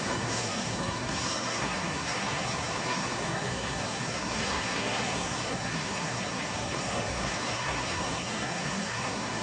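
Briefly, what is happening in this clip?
Automatic board-pack dismantling and planer-feeding line running.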